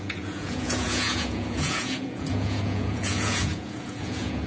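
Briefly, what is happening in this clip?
Hands rubbing and crumbling a dry flour, semolina and onion mix in a stainless steel bowl, working hot oil in: irregular rustling and scraping against the metal.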